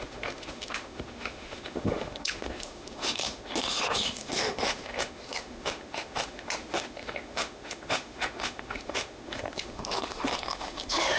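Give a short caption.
A person eating, with crunchy bites and chewing made up of many sharp mouth clicks and smacks, and a few longer, noisier stretches.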